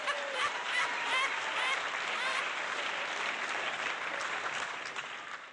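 Crowd applauding and cheering, with short shouts or whoops over the clapping in the first half, fading out at the end.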